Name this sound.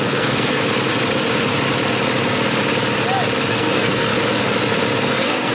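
motorcycle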